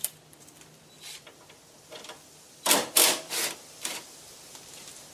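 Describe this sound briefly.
Scattered clicks and clatter of hand tools and sockets being handled.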